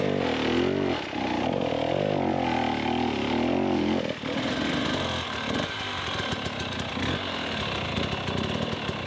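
Hard enduro dirt bike engines revving hard in repeated throttle bursts as the bikes claw up rocky, steep forest ground. About four seconds in the sound cuts to a second bike with a lower, choppier engine note and many short knocks.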